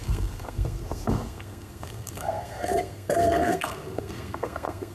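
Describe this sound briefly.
Close-miked mouth sounds of eating soft cream cake and drinking milk from a glass: wet chewing and smacking.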